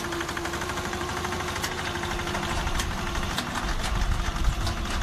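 Engine of a small two-wheel tractor pulling a trailer, chugging with a rapid steady beat and getting louder as it approaches, loudest near the end.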